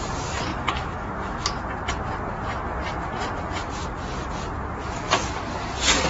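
Small metal clicks and scraping of hand tools on a bicycle crankset as a Park Tool crank puller is threaded into the crank arm, with a few sharp ticks, the loudest about five seconds in.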